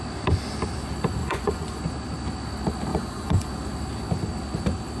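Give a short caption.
Phillips screwdriver turned by hand, finish-tightening the screws of a plastic gear track into a hard plastic kayak deck: scattered, irregular clicks and taps of the driver tip in the screw heads and against the track.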